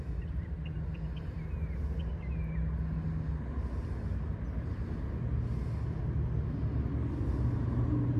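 Low engine drone that grows steadily louder, its pitch shifting a few times, with a few faint bird chirps over it.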